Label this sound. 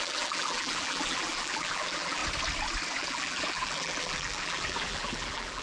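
stream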